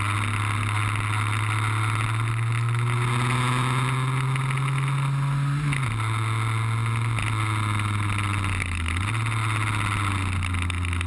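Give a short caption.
Onboard sound of a Lambretta cut-down's RB20 two-stroke engine under way.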